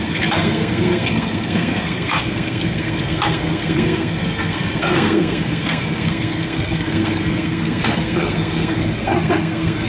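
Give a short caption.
Diesel engine of a SANY crawler pile-driving rig running steadily at an even pitch while it hoists a concrete pile. Occasional sharp metallic clanks come through.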